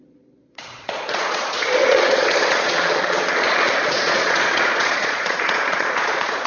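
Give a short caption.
The last notes of a concert harp ring out and fade.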